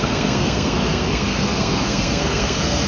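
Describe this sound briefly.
E5 series Shinkansen pulling out of the station.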